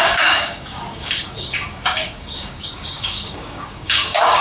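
Spoons clinking and knocking against bowls and a plate during a meal: a few scattered short knocks, loudest at the start and again about four seconds in.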